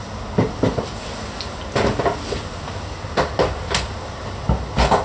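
Footsteps and light handling knocks: about a dozen soft, irregular thumps over a low, steady room background.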